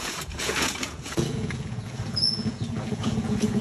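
Cans and plastic bottles rustle and clink in a sack. About one and a half seconds in, a small step-through motorbike's engine comes in, running with a low, even putter as the bike rolls slowly along.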